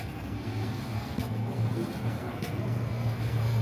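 A steady low mechanical hum, like a motor or engine running at a constant speed, with a few faint ticks and rustles over it.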